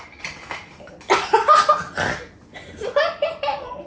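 Children laughing and giggling in short bursts, in two clusters about a second and three seconds in.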